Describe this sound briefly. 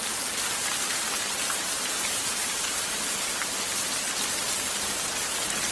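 Outdoor nature ambience: a steady hiss.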